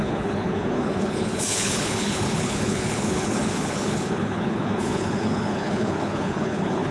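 SBB double-deck electric passenger train moving along the platform tracks: a steady rail rumble with a low hum, broken by two sudden bursts of hiss, about one and a half seconds in and again about four and a half seconds in, the first the loudest.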